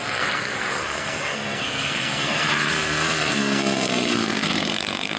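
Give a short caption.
230cc four-stroke dirt bike engine revving up and down over a motocross track, its pitch rising and falling with the throttle.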